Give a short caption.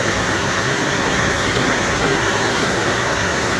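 Heavy rain pouring down, a steady dense hiss.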